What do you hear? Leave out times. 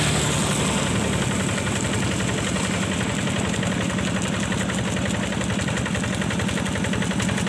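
Single-cylinder diesel engine of a two-wheel hand tractor running steadily while it drags a leveling plank through a flooded rice paddy, growing louder as it comes closer.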